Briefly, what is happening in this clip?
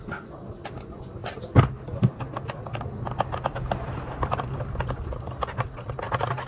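Irregular light clicks and knocks, with faint voices in the background.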